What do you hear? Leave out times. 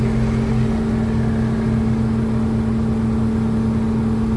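Proton Preve 1.6 Turbo CFE's turbocharged four-cylinder engine heard at the stock exhaust tailpipe.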